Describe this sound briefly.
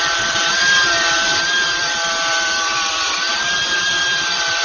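Corded Makita jigsaw cutting through thin wooden lattice slats.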